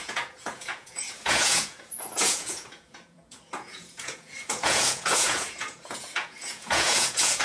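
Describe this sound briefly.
Weaving on a Schacht Mighty Wolf wooden floor loom: the shuttle passes through the shed and the beater is pulled against the cloth, with the loom's wooden frame and shafts knocking and rattling.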